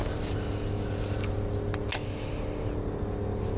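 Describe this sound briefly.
A boat motor hums steadily.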